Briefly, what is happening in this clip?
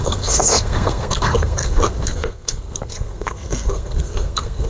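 Close-miked chewing and crunching of crispy fried chicken, rice and raw vegetables.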